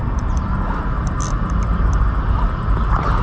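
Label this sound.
fishing reel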